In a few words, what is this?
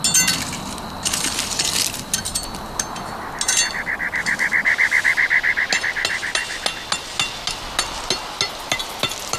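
knife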